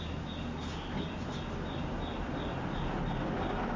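Steady background noise, with a faint high chirp repeating about three times a second and a single click near the start.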